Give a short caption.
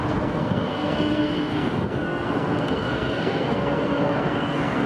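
The hot rod's fresh 350 V8 crate engine running at idle just after being started, breathing through headers into a dual exhaust.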